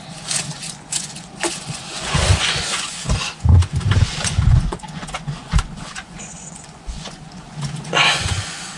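Handling noises from car dashboard trim work: scattered clicks and knocks of plastic parts, a few dull thumps, and rustling of plastic bin bags.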